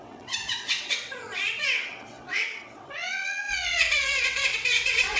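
An Alexandrine parakeet calling: a run of short squawks with pitch sliding up and down, then a longer arched call about three seconds in followed by nearly continuous calling.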